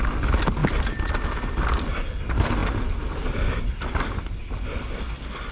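Mountain bike riding down a dirt trail: wind rumble on the microphone, with the tyres and bike clattering over bumps in many sharp knocks. A brief high ring comes about half a second in, and it goes quieter for a moment around six seconds.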